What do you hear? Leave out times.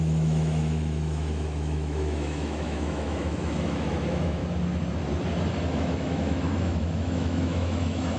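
Propeller engines of Canadair water-bombing planes droning as they skim the sea to scoop up water: a steady low drone whose pitched tones swell and fade.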